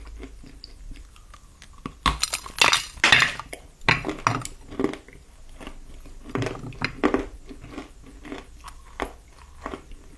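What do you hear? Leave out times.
Close-up biting and chewing of dry lumps of Bashkir clay.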